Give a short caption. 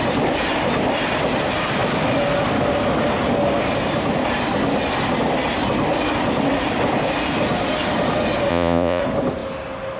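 Two coupled double-deck TGV trainsets passing at speed.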